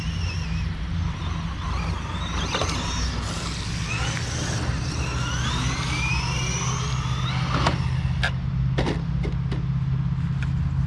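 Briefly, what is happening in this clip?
Redcat Camo TT Pro RC trophy truck's electric motor, running on a 2S LiPo, whining up and down in pitch as it is driven on wet pavement.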